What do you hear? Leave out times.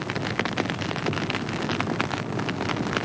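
Dry grass and scrub burning, a dense steady crackling of many small pops over a soft hiss.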